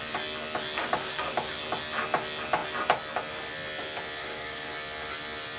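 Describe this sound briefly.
Electric dog-grooming clippers running with a steady buzzing hum.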